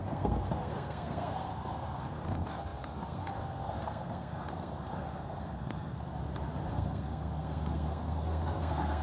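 Outdoor background noise: a steady hiss, with a faint high steady insect drone that comes in about three seconds in and fades near the end.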